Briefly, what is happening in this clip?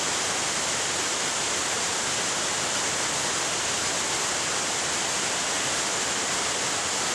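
Florence Falls waterfall rushing: a steady, unbroken hiss of falling water that does not change.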